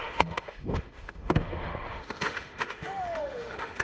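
Scooter wheels rolling fast over concrete skatepark ramps, with a few sharp clacks of the scooter hitting the concrete in the first two seconds. A voice calls out once with a falling pitch near the end.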